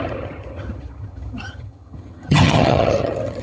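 A hunting rifle shot about two and a half seconds in, its report fading away in a long rolling echo. At the start, the echo of a shot fired just before is still dying away.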